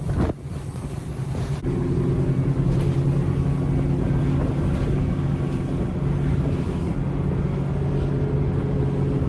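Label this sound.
boat engine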